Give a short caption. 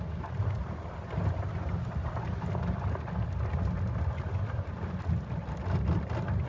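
Golf cart driving steadily along a dirt and gravel road: a continuous low rumble of the moving cart and its tyres rolling over the gravel, with wind buffeting the microphone.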